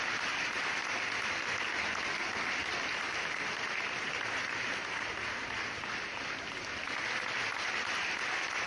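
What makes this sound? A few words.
applause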